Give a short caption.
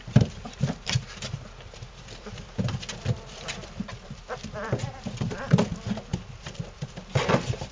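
Three-week-old Belgian Malinois puppies play-fighting: a busy string of short low growls broken by brief high yips and squeals.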